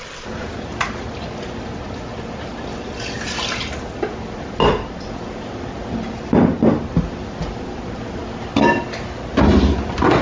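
Kitchenware clattering: about half a dozen sharp knocks and clinks of a glass mixing bowl and an electric pressure cooker's pot handled on a counter, spread over the second half, over a faint steady hiss.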